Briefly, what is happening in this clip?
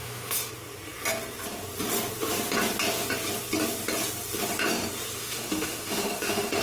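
Onion-tomato masala frying and sizzling in an aluminium pressure cooker, with a few scattered clinks of a steel ladle.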